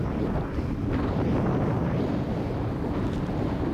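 Steady, low wind rumble on the microphone of a camera riding on a moving motorcycle, with road noise underneath.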